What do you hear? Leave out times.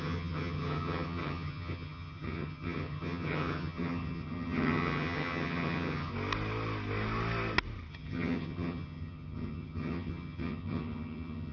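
Can-Am Outlander 1000 ATV's V-twin engine revving up and down over and over, working under load through deep mud.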